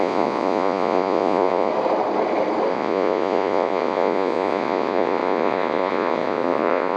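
Sikorsky UH-60A Black Hawk helicopter flying low overhead. Its rotor and twin turboshaft engines make a loud, steady noise with a fast, even rotor beat.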